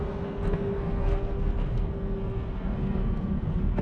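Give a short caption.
Steady rumble of a bicycle ride through city streets, mostly wind and rolling noise, with the low hum of traffic drifting in pitch.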